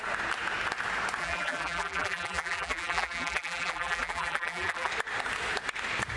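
A crowd applauding, with many irregular sharp claps over a dense, steady wash of noise. A low rumble joins in about six seconds in.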